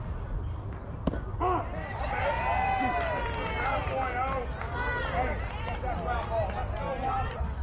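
A single sharp pop of a baseball into the catcher's mitt, then several young players' voices shouting and calling out over one another for several seconds.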